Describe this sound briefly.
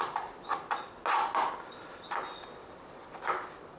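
Kitchen knife chopping tomatoes on a cutting board.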